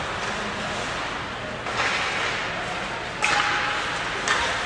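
Ice hockey play echoing around an indoor rink: a steady wash of skates and crowd noise, with three sharp cracks of sticks and puck about two, three and a half and four and a half seconds in.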